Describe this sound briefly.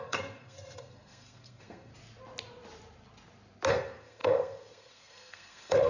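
A cleaver chopping turtle meat on a thick round wooden block, a string of sharp, uneven chops.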